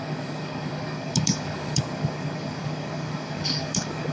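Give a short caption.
Scattered computer mouse clicks, about six, some in quick pairs, over a faint steady hum.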